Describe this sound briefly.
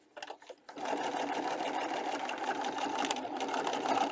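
Bernina sewing machine stitching a seam.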